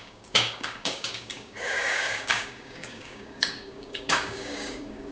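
Close-miked eating sounds: hard shellfish shells being cracked and snapped apart by hand, a series of sharp cracks with the loudest about half a second in, and a longer hiss about one and a half seconds in.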